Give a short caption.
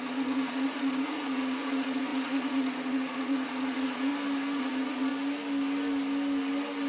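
High-speed countertop blender running at full speed, blending a thick avocado, blueberry and rocket smoothie with added water. The motor holds a steady, loud hum over a rushing hiss.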